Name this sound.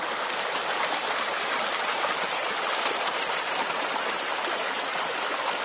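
stream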